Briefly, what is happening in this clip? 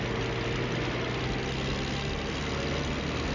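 Old front-loader tractor's engine running steadily while driving, heard from the driver's seat.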